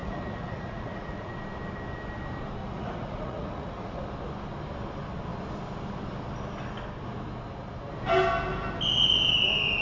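Railway platform ambience with a steady low rumble. Near the end comes a short toot, then a loud, high-pitched train whistle held for over a second that dips slightly in pitch as it ends.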